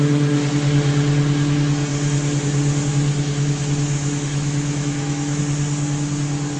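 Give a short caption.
Honda 270cc (8.5 hp) engine on a walk-behind lawn mower running steadily while mowing grass.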